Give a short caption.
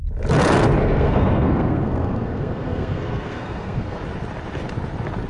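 Open-pit quarry blast.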